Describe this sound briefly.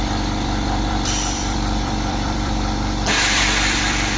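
An ozone generator setup running.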